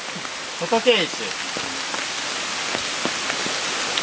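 Steady hiss of a small mountain stream running.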